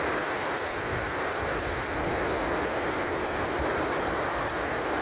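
Waves washing onto the beach in a steady rush, with wind rumbling on the microphone.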